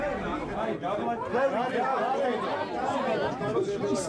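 Many people talking at once in a packed press scrum, overlapping voices with no single clear speaker, in a large room.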